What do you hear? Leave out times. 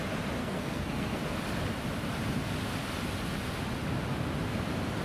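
Ocean surf breaking and churning over shoreline rocks: a steady rush of foaming water with no single sharp crash.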